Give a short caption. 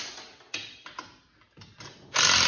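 DeWalt cordless impact tool hammering in about four short bursts, with a socket on a swivel joint, backing out the 14 mm bolts that hold the ATV's axle carrier.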